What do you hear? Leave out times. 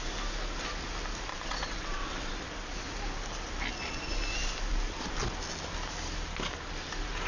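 Charcoal grill crackling and lula kebabs sizzling, with a few sharp clinks of metal skewers knocking together as they are lifted off the grill and laid down.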